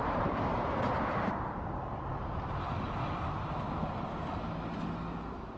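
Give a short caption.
Riding noise from an electric bike on pavement: wind rush and tyre noise at a handlebar-mounted camera's mic, with a few sharp rattles and clicks.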